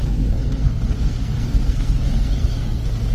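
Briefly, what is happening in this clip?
Car driving slowly on a wet lane in the rain, heard from inside the car: a low engine and road rumble under a hiss of rain and wet tyres.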